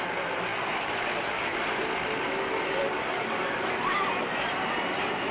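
Amusement-park din: a steady, dense wash of ride machinery and crowd noise, dull and cut off in the treble as on an old 16 mm film soundtrack. A few faint sounds briefly rise and fall in pitch above it about four seconds in.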